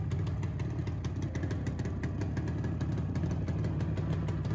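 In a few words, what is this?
motorcycle engine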